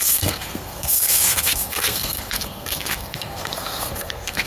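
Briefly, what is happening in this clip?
Pokémon trading cards being handled in plastic card sleeves: crinkling and rustling of the plastic with light taps and clicks, and two longer swishes as cards are slid around.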